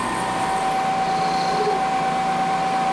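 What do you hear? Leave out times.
Drilling machine's spindle motor running steadily with a whine while a drill cuts holes in steel blocks.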